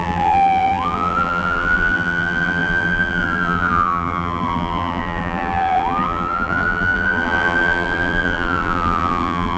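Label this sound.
siren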